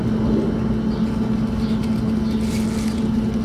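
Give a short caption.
A steady low background hum with a few faint, soft brushing sounds from a small brush dabbing powder onto chicken wings.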